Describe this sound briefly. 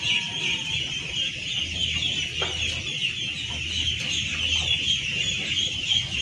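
A large flock of two-week-old ducklings peeping continuously, a dense chorus of many overlapping high-pitched peeps.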